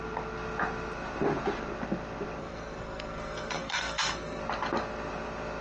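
Scattered light clicks and knocks of an orbit fan's plastic housing, motor and wires being handled as a replacement motor is fitted, with a quick cluster of clicks about three and a half seconds in, over a steady low hum.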